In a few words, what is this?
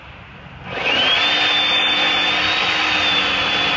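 chainsaw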